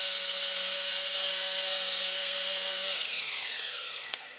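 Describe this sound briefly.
Walkera CB180D RC helicopter's electric motor and gear drive spinning its rotor head on the ground during a check run.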